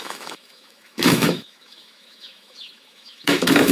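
Wooden gate rattling in three short bursts, about a second and a half apart, as it is shaken against its latch.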